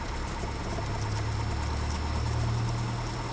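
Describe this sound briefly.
Single-engine light aircraft's piston engine heard inside the cockpit as a steady drone.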